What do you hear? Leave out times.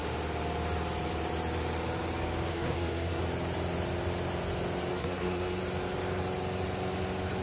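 Twin-tub washing machine's spin-dryer basket spinning four wet bath towels. Its motor whine rises slowly in pitch as the basket keeps speeding up, over a steady low hum.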